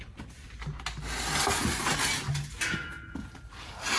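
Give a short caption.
Rubber tire rubbing and scraping against the steel arms of a tire spreader as it is set on and worked open by hand, with scattered knocks.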